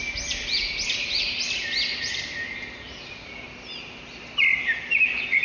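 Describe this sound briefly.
Birds chirping faintly in the background, several bursts of quick, repeated high notes, with a faint steady hum underneath.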